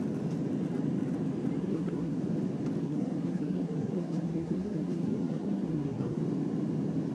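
Jet airliner cabin noise in cruise: the steady low rumble of the engines and airflow heard from inside the cabin at a window seat.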